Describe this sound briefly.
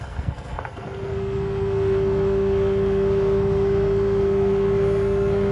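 Flatbed lorry's engine running with a few clicks.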